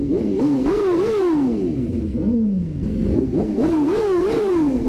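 Superbike engine revved in a string of quick throttle blips, its pitch jumping up sharply and sliding back down each time, with one longer fall about two seconds in before a second run of blips.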